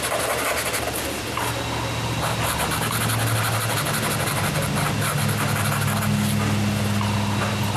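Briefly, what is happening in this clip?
Bic felt-tip marker rubbing on paper in many short, scratchy coloring strokes as the stripes are filled in. A low steady hum runs underneath for much of it.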